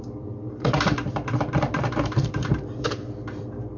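Hard frozen mango chunks clattering into plastic blender cups: a quick run of sharp clicks for about two seconds, then one more click.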